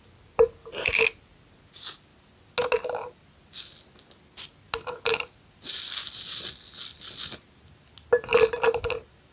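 Dry lumps of blue Uzbek edible clay set down on a hard plate, clinking against it and against each other in several separate knocks. About five and a half seconds in, a clear plastic bag rustles briefly as a hand digs into the clay in it.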